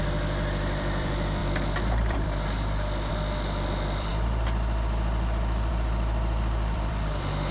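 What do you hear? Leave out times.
Bobcat B300 backhoe loader's diesel engine running steadily as its hydraulics move the loader bucket and stabilizer.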